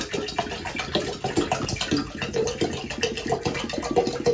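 Water pouring from an upturned plastic water bottle into a large glass jar, gurgling irregularly as it empties. The jar is being filled with water for a batch of water kefir.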